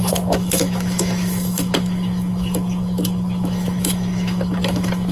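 Light plastic clicks and taps as parts of a plastic model steam engine kit are handled and fitted together, a few sharp ticks scattered through and a louder knock near the end, over a steady low hum.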